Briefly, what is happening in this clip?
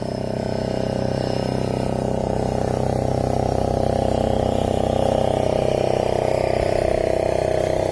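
KastKing Sharky III spinning reel being cranked to retrieve a soft plastic lure.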